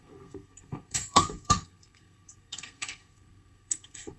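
Brown glass beer bottles being opened and handled: a series of short, sharp clicks and clinks from the caps and glass, the loudest cluster about a second in and more near the end.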